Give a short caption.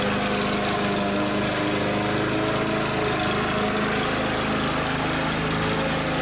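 Walk-behind push mower's small engine pull-started with its recoil starter.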